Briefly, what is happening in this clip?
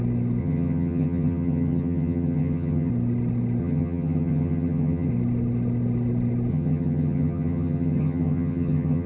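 Steady, unchanging low electric hum of a reef aquarium's water pump, heard underwater.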